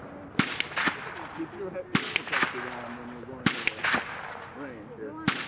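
Gunshots at an outdoor range: clusters of sharp cracks about every second and a half, then near the end a much louder, heavy shot with a long rolling echo.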